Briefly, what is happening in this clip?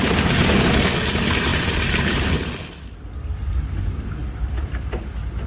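Water poured from a height onto raw tiger shrimp in a perforated metal pan, splashing and running out through the holes.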